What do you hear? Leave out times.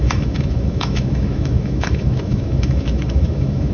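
Hands kneading and squeezing a lump of soft modeling clay: faint rustling with a handful of small sharp clicks, over a low room hum.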